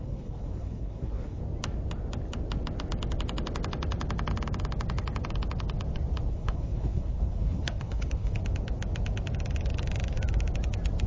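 Two long runs of sharp clicks, each starting slowly, speeding into a fast rattle and slowing again, over a low steady rumble.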